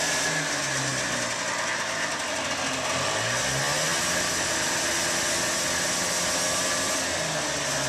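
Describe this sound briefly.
The 1976 John Deere 340 Liquifire snowmobile's liquid-cooled two-stroke engine is started: a few short knocks.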